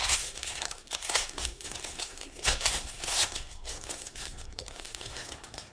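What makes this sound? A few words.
foil wrapper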